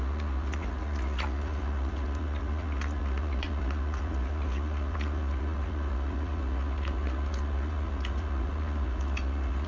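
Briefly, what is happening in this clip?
A person chewing and biting an ice cream bar: scattered faint clicks and mouth noises over a steady low hum.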